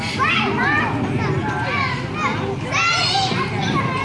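Children's high-pitched voices chattering and calling without clear words, with a louder, higher call about three seconds in.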